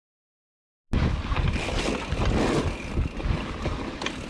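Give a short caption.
Hardtail mountain bike ridden on a trail, picked up by a GoPro.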